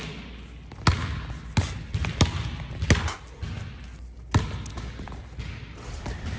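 Basketball bouncing on a hardwood gym floor: about half a dozen sharp, irregularly spaced bounces that echo in the hall.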